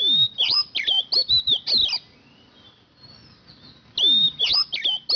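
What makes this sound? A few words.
magpie-robin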